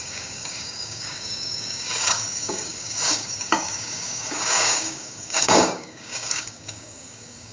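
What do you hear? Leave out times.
Wheat flatbread sizzling in clarified butter in a metal pan while a flat spatula presses and scrapes it against the pan.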